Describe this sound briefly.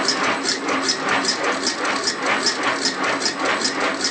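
Automatic agarbatti (incense-stick) making machine.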